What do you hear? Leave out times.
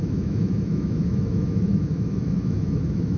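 Cabin noise of an Embraer ERJ-190 climbing out after takeoff: the steady low rumble of its GE CF34-10E turbofan engines and the rush of air past the fuselage, heard from inside the cabin beside the wing.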